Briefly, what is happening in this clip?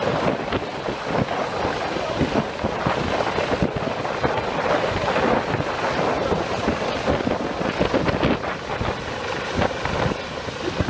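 Helicopter hovering low over the sea, its rotor and engine running loud and steady.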